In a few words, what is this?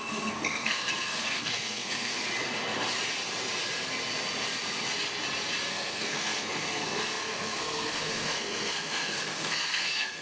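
passenger train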